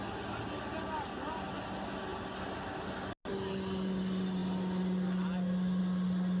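Truck-mounted mobile crane running: a loud, steady droning hum from its engine and hydraulics. The hum grows louder after a brief break in the sound just before halfway.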